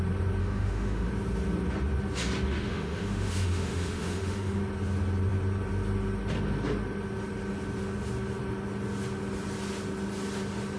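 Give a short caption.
Steady electrical hum of a quiet room.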